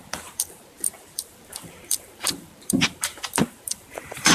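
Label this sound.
dog claws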